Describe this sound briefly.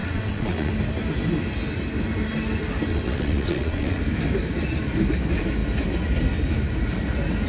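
Freight train of tank cars rolling slowly past at close range: a steady low rumble of steel wheels on rail.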